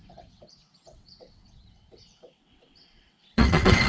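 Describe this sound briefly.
Birds chirping and calling, many short high chirps over a faint low hum.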